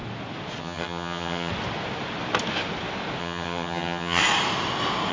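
A climber moving on the holds of a steep indoor climbing board, over steady room noise: a couple of light taps, then about four seconds in a short breathy rush of noise, the loudest moment.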